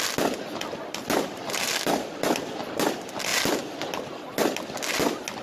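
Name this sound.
fireworks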